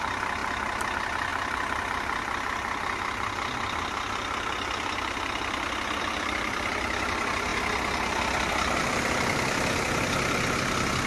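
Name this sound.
truck engine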